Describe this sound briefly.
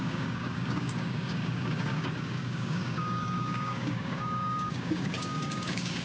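Excavator's diesel engine running steadily under digging load, with hydraulic work and the knocks of dirt and debris in the bucket, heard from inside the cab.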